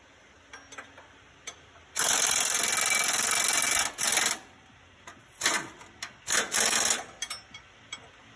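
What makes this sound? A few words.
impact wrench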